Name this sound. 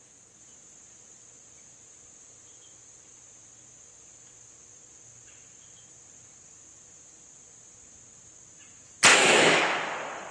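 air rifle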